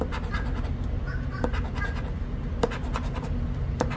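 The edge of a casino-style chip scraping the latex coating off a scratch-off lottery ticket in short, irregular strokes that come in a quick run near the end.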